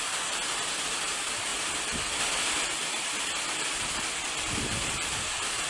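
Steady rushing hiss of floodwater pouring over a ledge and heavy rain, with brief low rumbles about two and five seconds in.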